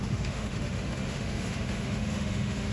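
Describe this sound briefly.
Hail and heavy rain pelting a semi-truck's cab and windshield, heard from inside, over the steady low hum of the truck's engine.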